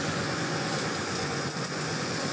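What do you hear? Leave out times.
Stick welding on a Case 580M backhoe's front steering spindle: the steady hiss and crackle of the arc.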